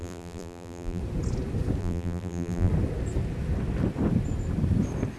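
Wind buffeting the microphone of a handheld camera outdoors: a low rumble that swells and drops unevenly. Faint short high chirps come through a few times.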